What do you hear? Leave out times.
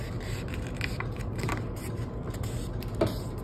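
A sheet of origami paper being handled and folded in half diagonally: faint rustling and crinkling as the corners are lined up, with a few sharper crackles as the fold is pressed down.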